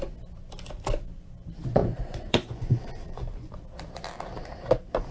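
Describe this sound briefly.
Cardboard packaging being handled: irregular faint clicks, taps and light rustling as a sealed card hobby box is slit open and the boxed packs inside are lifted out.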